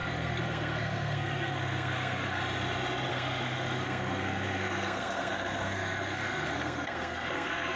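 Handheld butane gas torch flame running steadily as it singes the hair off wild boar skin.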